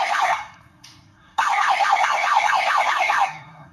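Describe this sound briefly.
Built-in siren of a KERUI KR-X1 wireless alarm control panel sounding.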